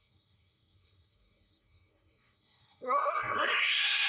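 A cat yowling once, long and loud, starting about two and a half seconds in: a drawn-out caterwaul that rises and then slowly falls in pitch. It is the threatening yowl of a cat in a standoff with another cat.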